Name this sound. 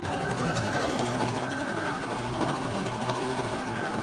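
embroidery machine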